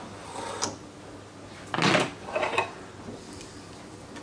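Handling noises: a sharp knock about two seconds in, then a few lighter clicks and rustles.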